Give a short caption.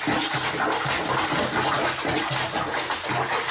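Water splashing and sloshing in a small basin around a cat being bathed, in quick, irregular splashes.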